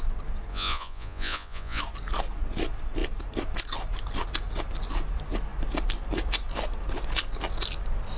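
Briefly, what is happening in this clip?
Close-miked eating: a woman biting and chewing crunchy pieces of spicy braised food, with many irregular wet crunches throughout, picked up by a clip-on microphone held right by her mouth.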